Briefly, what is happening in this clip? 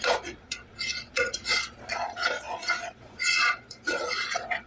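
A ladle stirring thick tomato charu in a metal pot.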